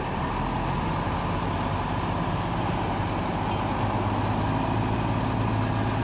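Cummins M11 10.8-litre inline-six turbo diesel of a concrete mixer truck running steadily. Its low note grows stronger about halfway through.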